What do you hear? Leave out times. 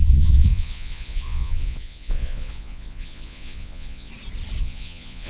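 Wind buffeting the microphone in irregular low gusts, over a steady high-pitched background of chirping.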